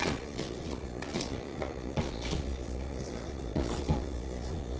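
Cardboard game cards being handled and laid on a tabletop: faint rustling with a few soft taps, two of them close together near the end.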